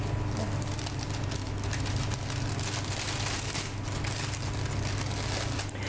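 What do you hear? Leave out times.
Silicone spatula scraping and pressing thick butter-cookie dough around a stainless steel bowl, a dense run of small rasps, over a steady low machine hum.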